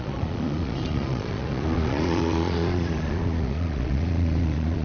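Street traffic: engines running steadily, with a vehicle passing close that swells up and fades away about two seconds in.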